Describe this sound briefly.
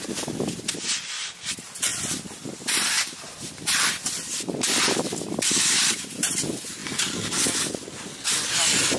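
A hoe repeatedly chopping into and scraping through clay mud on a tidal flat, in irregular knocks and crumbling clods.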